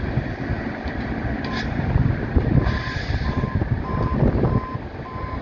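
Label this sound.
backup alarm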